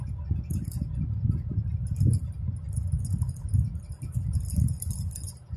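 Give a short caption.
Crocheting by hand close to the microphone: a crochet hook working through yarn, with irregular low thumps and rubbing from the hands, and light scattered high clinks and crackles.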